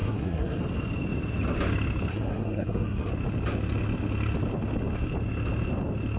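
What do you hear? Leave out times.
Truck hauling a backhoe on a trailer: steady engine rumble and rattling road noise.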